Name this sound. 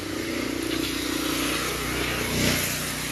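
motor vehicle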